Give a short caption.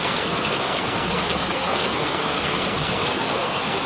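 A steady, even rushing hiss that holds the same level throughout, with no tones or rhythm.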